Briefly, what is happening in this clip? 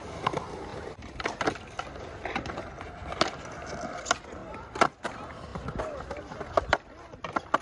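Skateboards rolling on concrete, with many sharp clacks and slaps of boards hitting the ground scattered throughout.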